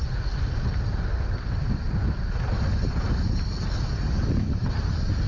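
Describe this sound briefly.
Mountain bike riding down a trail: steady wind buffeting the microphone over a low rumble from the bike rolling on rough ground.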